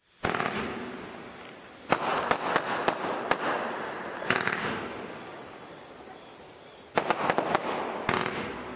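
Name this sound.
fireworks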